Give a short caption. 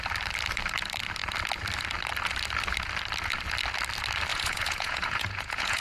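Heavy rain pelting the camera on a moving motorcycle, a dense steady crackle of drop impacts over a low rumble of wind and motorcycle.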